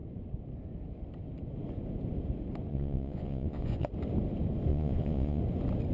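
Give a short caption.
Wind rumbling on a helmet camera's microphone as a mountain bike descends a dirt trail, with the knobby tyres rolling over the dirt.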